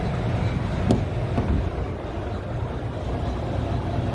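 Scania S730's V8 diesel engine idling steadily, with one short click about a second in.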